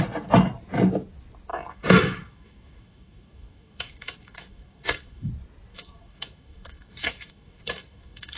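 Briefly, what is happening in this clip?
Hard-boiled egg shell crackling and snapping as it is picked off by hand, many small sharp irregular cracks.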